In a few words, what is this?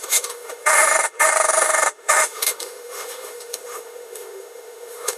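leather stamping tool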